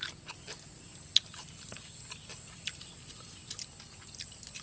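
Close-up eating sounds: chewing spicy stir-fried eel, with scattered small wet clicks and one sharper click about one and a half seconds in.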